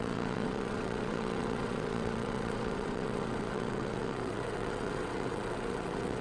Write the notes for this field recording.
A loud portable electric generator in front of a "Maxima" store + traffic sounds. Recorded with ZOOM H5.